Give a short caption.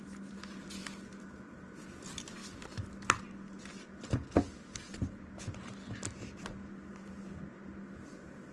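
Paper banknotes rustling and flicking as they are counted and handled along with a ring-binder cash wallet and its envelopes.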